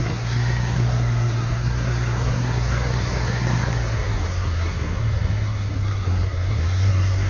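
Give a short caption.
Side-by-side utility vehicle's engine running steadily while driving across rough, wet ground, with an even rushing noise over its hum; the engine note dips slightly late on.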